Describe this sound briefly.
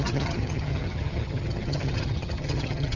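Wind rushing over the camera microphone as a downhill mountain bike runs fast over a dry dirt and gravel trail, with tyre crunch and the bike rattling over the bumps.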